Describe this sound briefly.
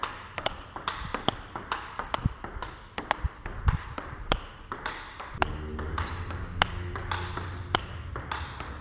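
Table tennis rally.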